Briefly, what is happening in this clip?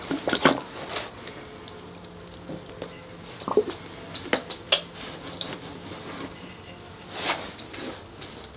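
Plastic squeeze bottle of white liquid acrylic pouring paint being squeezed out onto canvas: faint, scattered short wet squirts and handling noises.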